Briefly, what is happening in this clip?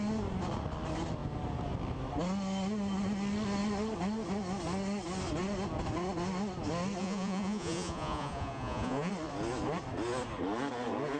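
2005 Yamaha YZ125's single-cylinder two-stroke engine at race throttle, revving up and down as the rider accelerates and backs off.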